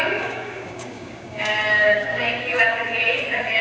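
People's voices calling out across the arena, the words unclear, loud at first, dipping about a second in and picking up again.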